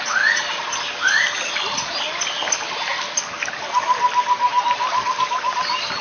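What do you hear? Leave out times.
Water trickling and splashing in a tiered garden fountain, with bird calls over it.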